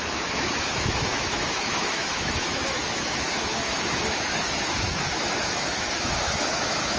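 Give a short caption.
A 75 m waterfall, Kiyomizu Falls, pouring into its plunge pool.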